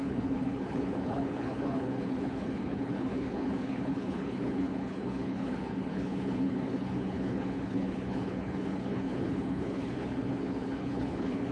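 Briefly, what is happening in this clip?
Tokyo Metro 07 series subway train accelerating on its VVVF inverter drive.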